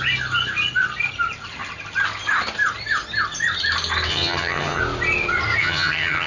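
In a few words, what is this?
songbird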